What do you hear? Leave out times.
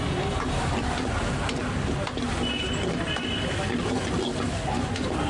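Metal ladle stirring food in a wok over a gas flame: an irregular run of quick scrapes and clicks of metal on the pan over a steady frying sizzle.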